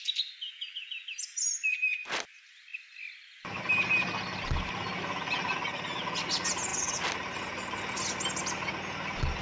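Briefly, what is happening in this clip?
Birds chirping throughout.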